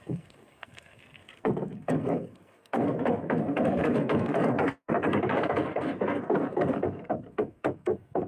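Rapid, dense knocking and thudding on the wooden hull of an outrigger fishing boat. It starts about two seconds in, runs for about six seconds with a brief break midway, and trails off into a few single knocks. The hull is banged to scare fish into the gill net.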